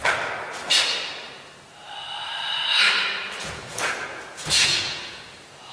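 Sharp, forceful exhalations through the nose, about five short puffs at irregular intervals, timed with the strikes of a taekwondo form.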